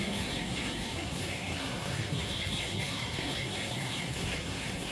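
Birds chirping in quick, repeated short calls over a steady low rumble, starting abruptly with a click.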